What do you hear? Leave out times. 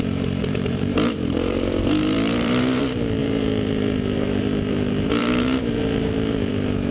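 2002 Honda XR400's single-cylinder four-stroke engine running hard as the dirt bike is ridden along a dirt trail, its pitch rising and falling several times as the throttle is worked. Occasional knocks and clatter are heard over the engine.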